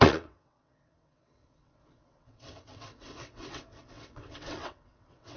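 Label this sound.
knife cutting bread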